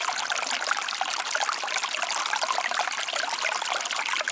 Soundscapes > Nature
Murmel Stream Small Water
creek, river, stream, Water, waterstream